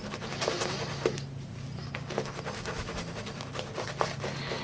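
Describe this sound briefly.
Shaving brush working thick shaving-soap lather over a wet face as water is worked into it, a crackling, squishing bristle sound that comes in spells of strokes with short pauses.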